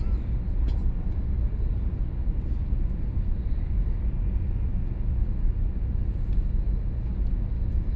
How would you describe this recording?
from Hsinchu Station to Taichung Station, Binaural recordings, Zoom H4n+ Soundman OKM II